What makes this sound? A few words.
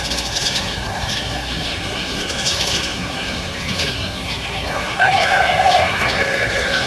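rooster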